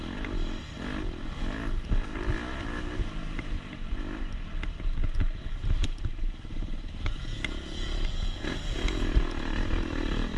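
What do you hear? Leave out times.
KTM 250 SX two-stroke dirt bike engine revving up and down over and over while racing, with rattling and clatter from the bike.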